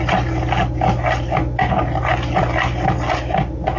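Metal fork stirring melted clear melt-and-pour soap base in a plastic measuring cup, its tines tapping and scraping against the cup in light, irregular clicks, a few each second, as small clumps are worked out of the base.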